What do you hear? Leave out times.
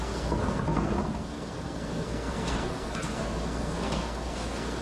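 Commercial dish room at work: dishes and trays clattering and knocking over the running rumble and hiss of a dishwashing machine.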